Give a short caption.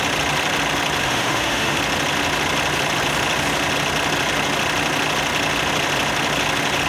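2016 Cummins ISX15 inline-six diesel engine idling steadily at about 600 rpm.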